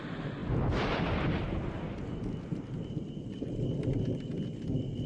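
Thunderclap about half a second in, rumbling on and slowly fading under rain, with scattered sharp crackles. A steady, high, pulsing tone joins about two seconds in.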